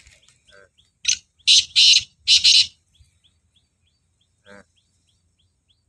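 Black francolin calling: four loud, harsh, grating notes starting about a second in, the later ones longest. Under it runs a faint, steady series of small bird chirps, about three a second.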